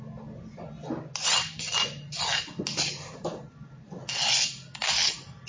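Metal spoon scraping ground turmeric, garlic and candlenut paste off a stone mortar (cobek) and its pestle: a run of short, gritty scrapes, roughly one a second, some with a faint metallic ring.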